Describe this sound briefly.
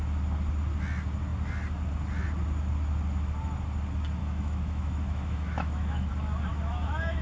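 Outdoor field ambience: a steady low rumble underneath.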